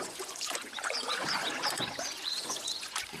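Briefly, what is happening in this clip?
Lakeside ambience: water lapping and splashing irregularly, with small birds chirping in short high notes throughout.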